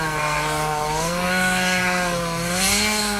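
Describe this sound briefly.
Two-stroke chainsaw cutting down into thick ice, its engine note rising and falling as the throttle is worked and the bar loads in the cut.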